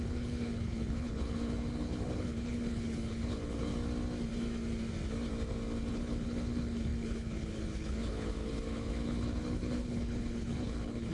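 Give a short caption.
Honda CBR250RR's parallel-twin engine running under way.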